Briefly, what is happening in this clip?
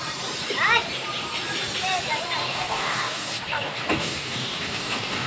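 Compressed-air paint spray gun hissing steadily as it sprays paint onto a car's boot lid.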